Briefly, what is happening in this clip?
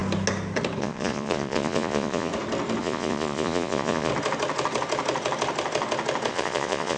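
Butterfly domestic sewing machine stitching at speed.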